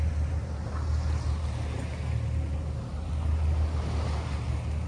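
Sailboat under engine power: a steady low engine drone under the rush of the bow wave along the hull, with wind buffeting the microphone.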